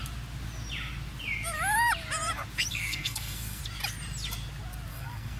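Macaque monkey calls: high, arching squeals, loudest about one and a half seconds in, with weaker ones near the end and short falling chirps between them.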